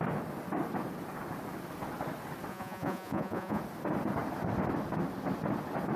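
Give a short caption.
Fireworks display: aerial shells bursting in quick succession, a long string of booms and sharp cracks, each trailing an echo.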